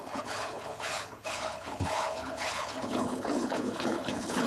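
A cow being milked by hand: short squirts of milk, a few a second, with the hands working the teats. The squirts come more often in the second half.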